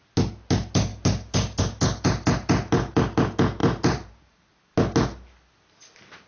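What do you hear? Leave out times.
Hollow knocking on a wall-mounted ledge: a few knocks, a short pause.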